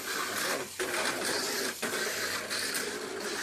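Mini 4WD cars running on a multi-lane plastic track: the small stock electric motors whir while the cars rattle along the lanes, with two brief dips in the sound about a second and one and a half seconds in.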